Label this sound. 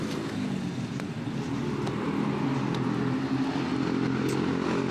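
vehicle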